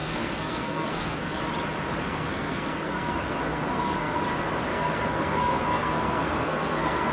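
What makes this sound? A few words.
jet airliner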